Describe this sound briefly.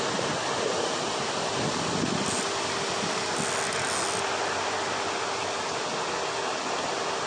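Steady rushing noise of wind and the lake's spray fountain splashing.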